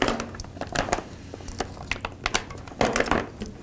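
Plastic over-laminate film crackling and crinkling in irregular bursts as it is peeled from its release liner and handled by hand. The loudest crackle comes about three seconds in.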